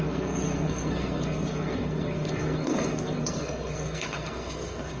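A steel ladle knocks once sharply against a steel cooking pot about three seconds in, with a short ring. A few lighter clinks of steel utensils come before and after it.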